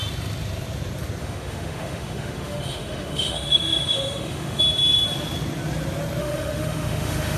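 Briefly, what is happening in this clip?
Street sound with motorcycle engines running past over a steady low traffic rumble, voices in the background, and a few short high-pitched tones.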